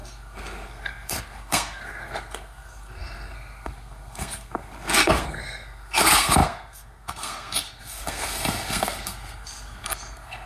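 A cardboard box being cut and opened by hand: a knife scraping along an edge near the start, then rustling and sliding card with scattered clicks. A cluster of sharp knocks about halfway through is the loudest part.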